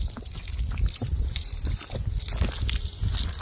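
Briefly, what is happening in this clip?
Water running from a garden hose and splashing onto a concrete slab, wetting its surface.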